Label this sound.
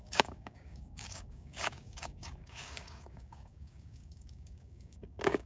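knife cutting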